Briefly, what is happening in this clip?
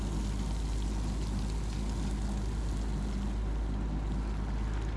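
Fishing trawler's engine running with a steady deep drone, over the splash and rush of seawater streaming out of the hoisted cod end of the trawl net into the sea.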